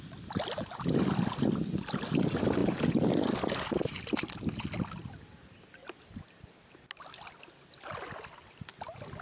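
Wind buffeting the microphone in uneven gusts for the first half, then dropping away to the quieter sound of small ripples lapping in shallow water.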